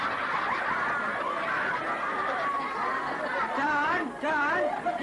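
Several people talking over one another and laughing, with a single voice standing out in the last two seconds.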